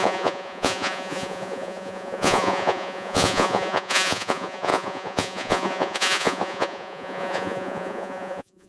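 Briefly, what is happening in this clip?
Fireworks cake (PyroRebels Geisha 1787 Sandstorm) firing shot after shot.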